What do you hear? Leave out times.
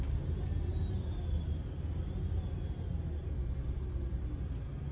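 City bus heard from inside the passenger cabin: a steady low engine hum and road rumble.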